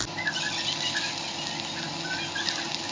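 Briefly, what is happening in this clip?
Battered chicken pieces deep-frying in hot oil.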